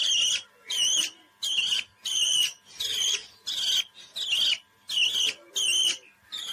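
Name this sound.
budgerigar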